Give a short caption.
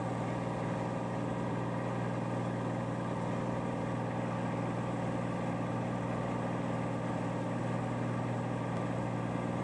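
Cessna 182T's six-cylinder Lycoming engine and propeller at climb power, a steady, even drone that holds at one pitch and level throughout.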